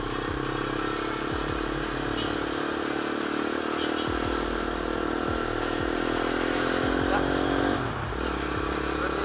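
Honda C70 motorcycle with a modified 120cc racing engine running under way, its note rising slowly as it pulls, then dropping sharply about seven and a half seconds in before settling again.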